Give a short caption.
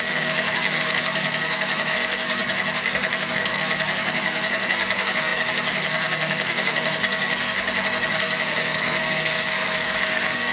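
Metal lathe motor and spindle running steadily, a mechanical hum with a constant whine.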